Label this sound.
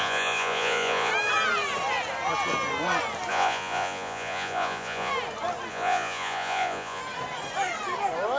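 crowd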